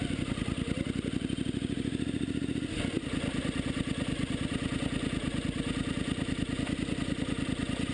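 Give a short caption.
Motorcycle engine running at low speed with a steady, rapid exhaust pulse as the bike rolls slowly over gravel and grass.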